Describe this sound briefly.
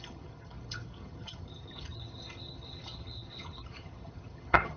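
Metal chopsticks clicking as they are handled.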